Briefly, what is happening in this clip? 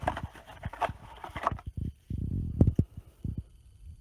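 Cardboard parts box being opened by hand and the part pulled out of its packaging: irregular papery scraping, crinkling and tapping.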